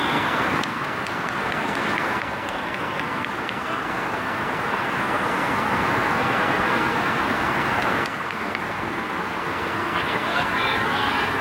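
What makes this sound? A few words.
referee whistle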